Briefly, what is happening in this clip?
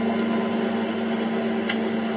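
Steady low hum with a clear pitch and a faint overtone.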